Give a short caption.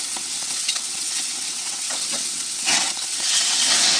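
Pork chops and peppers sizzling on a gas grill, a steady hiss broken by frequent sharp spits and crackles, with louder swells now and then as dripping fat flares up into flame.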